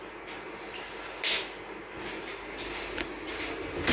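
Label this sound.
click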